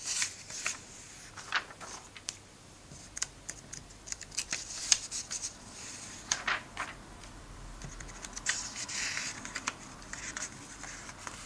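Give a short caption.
Paper pages of a comic book being turned and flattened by hand: irregular crisp flicks and short rustles of paper.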